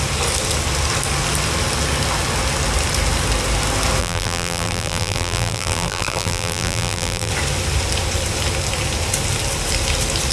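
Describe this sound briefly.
Kimchi and pork belly sizzling quietly in a nonstick frying pan over a gas burner. Scattered fine crackles sit over a steady low rumble, with one sharp click late on.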